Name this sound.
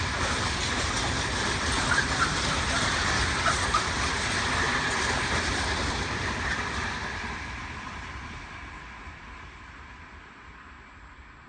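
freight train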